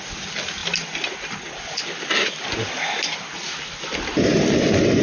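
A few sharp clicks and light metal handling from a portable gas camp stove and its folding aluminium windscreen as the butane canister is fitted. About three and a half seconds in, a loud, steady, low rushing noise starts suddenly.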